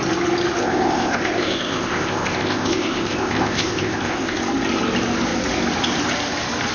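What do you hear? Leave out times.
Tiered stone courtyard fountain trickling steadily.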